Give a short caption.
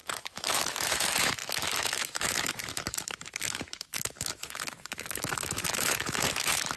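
Crinkly plastic packaging being handled.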